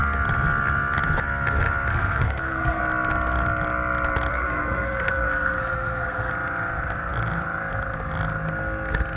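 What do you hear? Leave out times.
Motorboat engine running at speed over a heavy rumble of water and wind.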